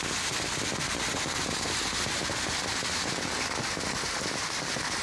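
Steady rain falling, a dense patter of many small drop impacts over an even hiss.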